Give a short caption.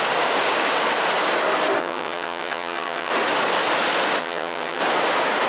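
High-reach CAT 352 F demolition excavator breaking down a concrete building: a steady clattering rush of concrete rubble crumbling and falling, over machine noise.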